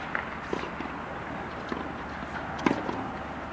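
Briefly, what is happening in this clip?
Tennis balls struck by rackets during a rally on an outdoor hard court: a few sharp pops.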